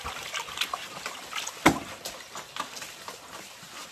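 Containers being washed with water: scattered knocks and clinks with some splashing, and one sharp knock about two seconds in.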